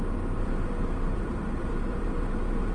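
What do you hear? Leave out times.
Steady low rumble of an idling vehicle heard from inside its cab.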